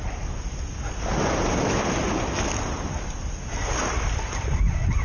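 Waves washing in a tidal inlet rip, the water noise swelling and fading, with wind buffeting the microphone. A single low thump about four and a half seconds in.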